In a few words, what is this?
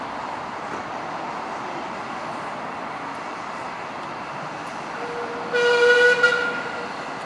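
train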